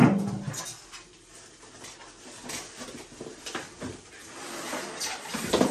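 Packaging being handled as a halogen air fryer is taken out of its cardboard box: a sharp knock just after the start, then scraping and rustling of cardboard and packing, and another louder knock near the end as the fryer is lifted out.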